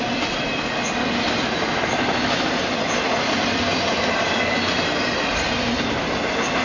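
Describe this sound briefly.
Intermodal freight train cars loaded with highway trailers rolling past close by: a loud, steady rumble of steel wheels on the rail with scattered clicks over the joints.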